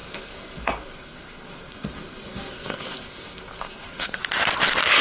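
Small kitchen handling sounds from hand-making meat dumplings: a single sharp click about half a second in, then a flurry of rapid clicks and rustling near the end.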